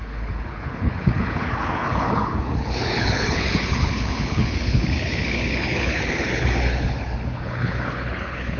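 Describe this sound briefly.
A tram running past on the tramway.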